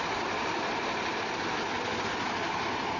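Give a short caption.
Medium-duty diesel straight truck's engine idling steadily.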